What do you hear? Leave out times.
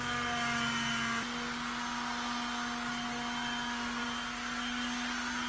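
Angle grinder working the edge of a plywood speaker cabinet, a harsh steady whir.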